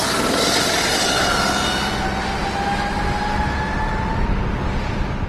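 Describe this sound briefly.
Agni X01 electric racing motorcycle passing at speed: a high electric-motor whine over a rush of wind and tyre noise, the whine sliding slowly down in pitch as the bike draws away.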